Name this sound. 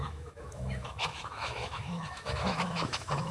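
dog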